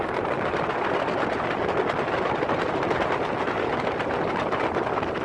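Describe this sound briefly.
Steady rush of wind and road noise heard from an open trailer towed along a gravel road behind a diesel pickup truck.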